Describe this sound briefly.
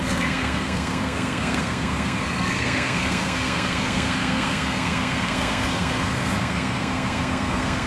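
Fire apparatus engine running steadily: an even, low drone with a constant hum.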